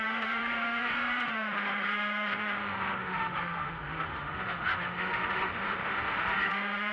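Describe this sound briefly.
Renault Clio 3 RS rally car's 2.0-litre four-cylinder engine running at speed, heard from inside the cabin over tyre and road noise. Its note holds fairly steady, dropping and climbing again a few times, with scattered short ticks.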